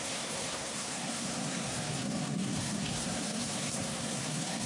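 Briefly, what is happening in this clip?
Steady rain falling on a wet street.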